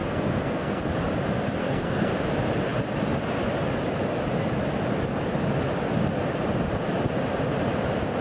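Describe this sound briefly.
Ocean surf breaking and washing, a steady rush of noise.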